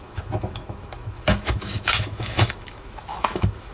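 Hands handling trading-card packs on a tabletop: scattered clicks and taps, with three sharper snaps in the middle.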